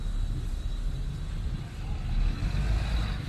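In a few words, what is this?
bus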